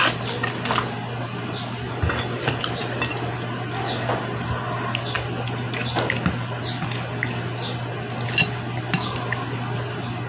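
Close-up eating sounds: chewing and mouth noises, with a plastic spoon clicking and scraping against a plate in scattered short taps, over a steady low hum.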